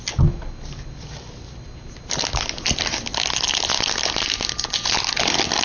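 A 2021 Panini Rookies & Stars retail card pack's foil wrapper being crinkled and torn open by hand, a dense crackling that starts about two seconds in. Before it there is a single soft knock about half a second in.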